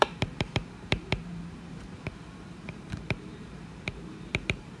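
Stylus tapping on a tablet's glass screen while handwriting: a string of sharp, uneven clicks, about three a second.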